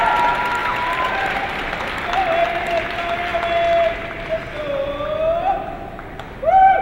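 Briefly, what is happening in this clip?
Applause from a small audience, thinning and fading out, with long whooping cheers from spectators over it.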